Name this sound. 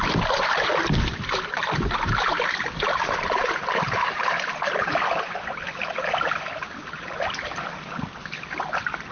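swimming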